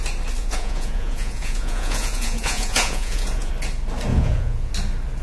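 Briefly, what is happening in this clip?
Plastic clicks and rattles of a Lego-built Nerf rifle being handled.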